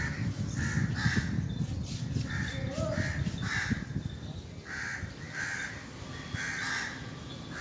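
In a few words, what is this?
crow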